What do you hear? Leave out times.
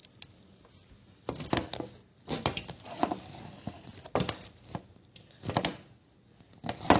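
Handling noise from a handheld camera being moved about and rubbed against clothing and skin.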